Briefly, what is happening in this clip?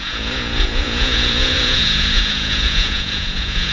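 Motocross bike engine heard from a camera mounted on the bike, revving up and down in pitch as the rider works the throttle through the track's turns.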